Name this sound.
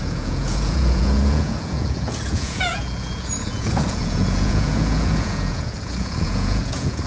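garbage truck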